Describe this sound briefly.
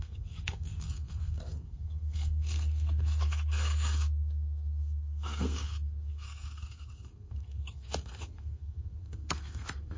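Paper pages and a cover board being handled while thread is drawn through the sewing holes of a Coptic binding: rustling and scraping with scattered small clicks.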